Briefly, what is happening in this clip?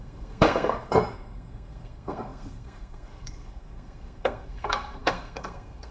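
Heavy metal clanks and clinks as a wood lathe's tool rest is swapped out.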